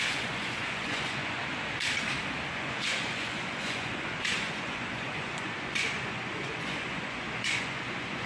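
Sharp chops of hand blades cutting through grass and brush as workers clear a trail, six strokes about a second and a half apart over a steady background hiss.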